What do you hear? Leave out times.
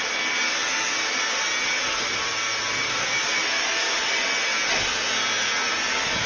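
Stick vacuum cleaner running steadily on a hard floor: an even motor whine and rush of air.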